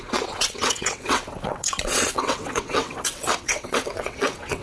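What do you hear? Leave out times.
Close-miked chewing of a mouthful of food: a dense run of quick, sharp mouth clicks.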